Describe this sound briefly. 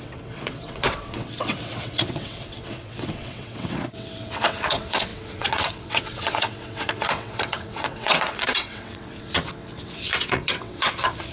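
Irregular metallic clicks, knocks and rattles of the steel transmission cooler lines and their retaining clips being worked loose and pulled out from under the truck, over a faint steady hum.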